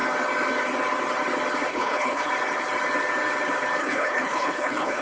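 Steady hiss with a few faint high steady hum tones: the background noise of a low-quality interview-room recording.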